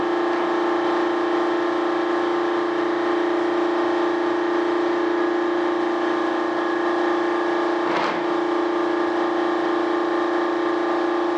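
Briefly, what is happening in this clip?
A steady machine drone with a strong hum and even overtones, unchanging in pitch and level.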